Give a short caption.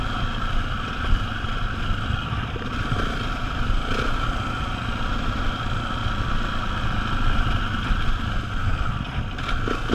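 Beta dirt bike engine running at a steady trail pace while riding a rough dirt track, with scattered knocks and rattles from the bike over the bumps.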